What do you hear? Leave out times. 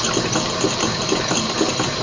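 Three small Cotswold Heritage model steam engines, including an Ariel and a Perseus, running unloaded on steam from a small gas-fired boiler: a fast, steady mechanical clatter over a continuous steam hiss. A few short, louder hisses break in now and then.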